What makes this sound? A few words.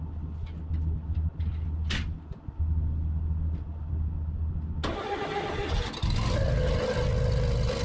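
mower engine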